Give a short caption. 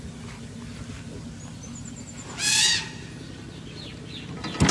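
Elephants chewing pumpkin and cucumber.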